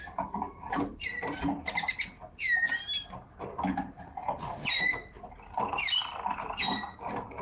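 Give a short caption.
Malinois Waterslager canaries singing.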